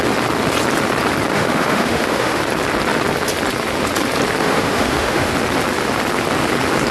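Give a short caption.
Steady rain falling on wet ground and flooded rice paddies: an even, unbroken hiss.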